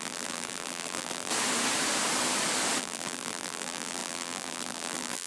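Steady rushing air noise of factory ventilation, its tone shifting a little before the end.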